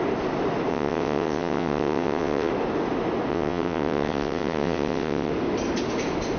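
New York City subway train running through the station, a loud steady rumble. A quick run of clicks comes about five and a half seconds in.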